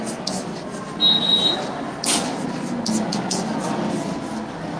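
Chalk scratching and tapping on a blackboard as a word is written, in a string of short strokes with the sharpest one about two seconds in. A brief high-pitched squeak sounds about a second in.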